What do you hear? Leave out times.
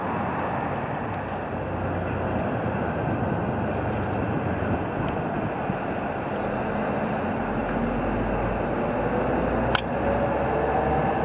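Road traffic passing: lorry and van engines with tyre noise, steady throughout.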